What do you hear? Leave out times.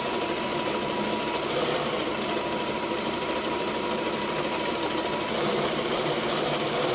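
Janome N3000 electric sewing machine running steadily, stitching a decorative scallop pattern through fabric.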